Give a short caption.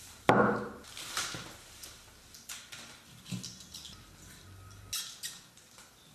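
Scissors snipping tulip stems, with the stems and paper rustling as they are handled, and a few sharp clicks and knocks.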